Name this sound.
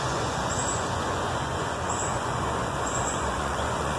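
fishing reel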